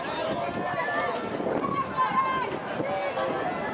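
Several overlapping voices calling out across an open-air youth football pitch during play, none of the words clear.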